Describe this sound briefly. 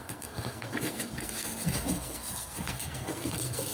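A sheet of paper rustling and crackling faintly as hands fold it and press the crease flat on a tabletop, with scattered short clicks.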